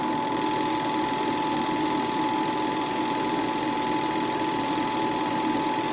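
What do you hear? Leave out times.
Home-movie film projector running: a steady mechanical whir with a constant whine.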